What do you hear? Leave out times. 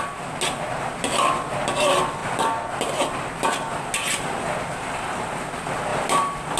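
Metal spatula scraping and clinking against an aluminium wok while stir-frying vegetables.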